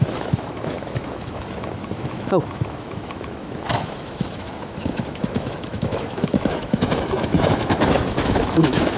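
Horse hooves on sand, the footfalls louder and more frequent in the second half as a horse moves close. About two and a half seconds in, a person gives one short, loud shout.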